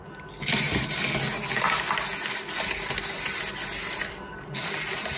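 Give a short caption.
Mechanism of a toy crawling baby doll whirring and clicking as it crawls.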